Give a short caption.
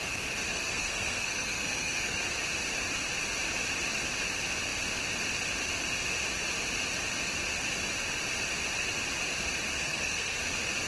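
Steady rush and hiss of water from a small waterfall cascading over boulders into a rocky stream pool.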